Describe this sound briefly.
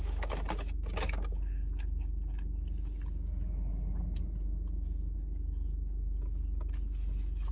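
A mouthful of burger being chewed close to the microphone.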